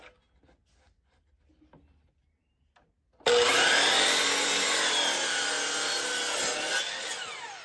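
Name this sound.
miter saw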